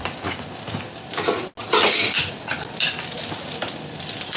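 Kitchen cookware and utensils being handled: several short clatters and scrapes, the loudest about two seconds in.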